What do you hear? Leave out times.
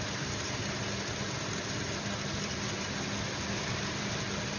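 Brush-roller seashell washing machine running steadily: a constant low hum from its drive under an even hiss as the brush rollers turn the shells.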